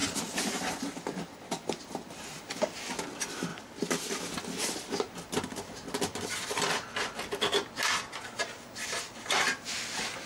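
Plastic case of a Philips/Fluke PM2525 bench multimeter being handled and worked loose, with scattered light clicks and scrapes. Two sharp, loud clicks come late, about a second and a half apart, as the cover snaps free.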